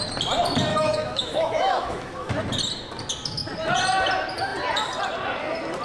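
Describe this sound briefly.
Basketball game sounds in a reverberant gym: a ball dribbling, sneakers squeaking and players and spectators calling out.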